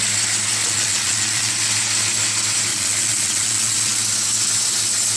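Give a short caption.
The truck's 428 cubic-inch Ford V8, with headers and Magnaflow exhaust, idling steadily.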